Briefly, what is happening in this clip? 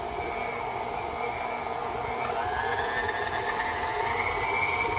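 KitchenAid Classic stand mixer running, its flat beater churning a thick frosting filling in a steel bowl.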